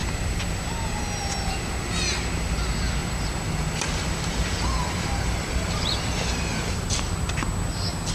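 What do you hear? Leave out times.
Tennis racket striking the ball on serves.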